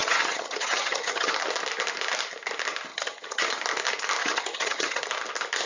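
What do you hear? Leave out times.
Ice and liquid rattling hard inside a stainless-steel cocktail shaker being shaken to chill the drink.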